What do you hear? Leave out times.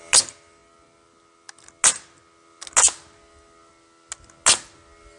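Pneumatic nail gun driving nails into wooden furring strips on roof rafters.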